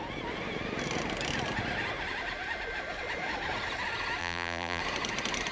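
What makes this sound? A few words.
RC truck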